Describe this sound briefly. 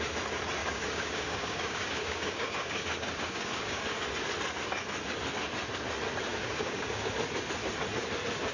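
Covered hopper cars of a freight grain train rolling past at speed: a steady, loud rumble of steel wheels on rail with a rapid clickety-clack of wheels over rail joints.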